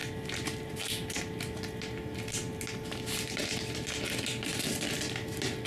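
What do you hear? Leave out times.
Foil booster-pack wrapper crinkling in the hands, with many small clicks and snaps of trading cards being handled.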